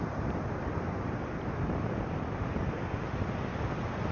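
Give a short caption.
Surf breaking and washing over a shallow sandy beach, heard from right at the water's surface: a continuous hiss of foam and wash.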